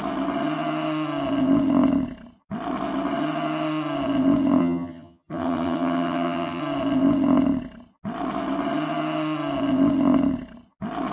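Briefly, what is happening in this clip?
Bison bellowing.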